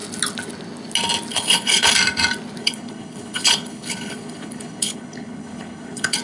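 Metal knife and fork scraping and clinking on a ceramic plate while cutting a cooked lamb chop. A cluster of scrapes about half a second in, a few single clicks in the middle, and another cluster near the end.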